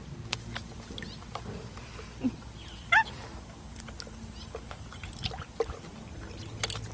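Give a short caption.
A rainbow lorikeet bathing in a bird bath: water splashing and dripping as it dunks and flaps its wings, with a few short rising chirps.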